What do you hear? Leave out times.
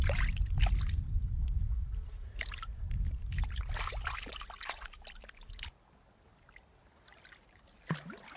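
A gutted lake trout being swished and rinsed by hand in shallow lake water, with splashing and trickling over a heavy low rumble.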